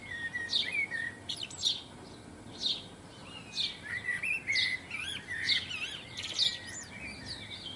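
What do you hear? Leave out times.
Small garden songbirds chirping and twittering in a rapid run of short, high calls.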